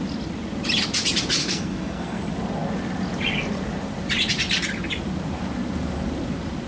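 A small songbird calling twice, each time a short rapid chattering trill, about three seconds apart, with a faint single chirp between them, over a steady low background noise.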